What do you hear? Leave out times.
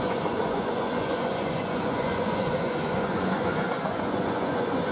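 An electric-hauled passenger train with vintage Rheingold coaches passes at speed: a steady rushing rumble of wheels on rail.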